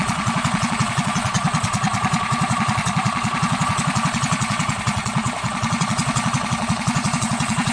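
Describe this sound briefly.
Coleman CT100U mini bike's single-cylinder engine idling steadily through an aftermarket header pipe and pod air filter, with a throaty exhaust note.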